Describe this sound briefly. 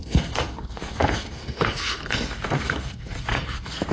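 Paper pages of a softcover colouring book being flipped through quickly: a run of rustles and flaps.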